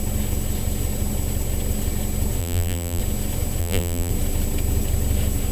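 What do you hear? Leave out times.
Subaru rally car's flat-four engine idling steadily at a standstill, heard from inside the cabin, with a few light clicks.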